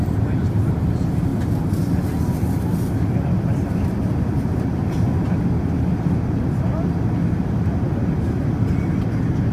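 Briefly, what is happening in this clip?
Steady, even rumble of a jet airliner's cabin in flight, from the engines and the air rushing past the fuselage, heard from a window seat beside the engine.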